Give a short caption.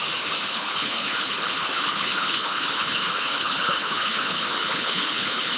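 Panavia Tornado GR4 jet running on the ground: a steady high-pitched turbine whine over a constant hiss. The whine shifts slightly in pitch and level a few times.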